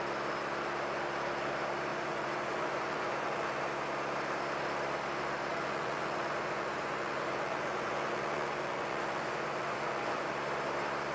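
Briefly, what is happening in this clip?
Diamond DA40's piston engine and propeller heard from inside the cockpit on a landing approach: a steady drone over a broad rushing noise.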